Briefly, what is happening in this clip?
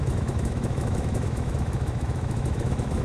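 An off-road vehicle's engine idling steadily while stopped: a low, even rumble.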